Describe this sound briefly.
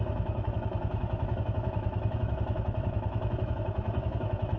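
Royal Enfield Scram 411's air-cooled single-cylinder engine as the bike slows.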